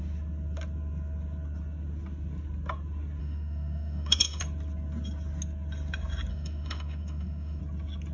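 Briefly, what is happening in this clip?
Scattered small metal clinks and taps as a bolt and tool are fitted through a metal propeller blade into the saildrive propeller hub.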